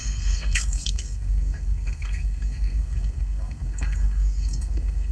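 A man chewing a mouthful of soft tortilla wrap filled with egg and hash brown, with small wet smacks and clicks of the mouth, over a steady low hum inside a car's cabin.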